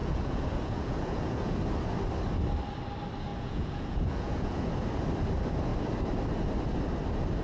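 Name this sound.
wind noise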